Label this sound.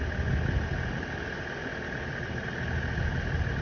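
vehicle engine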